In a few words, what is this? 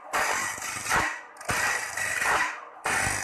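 bench grinder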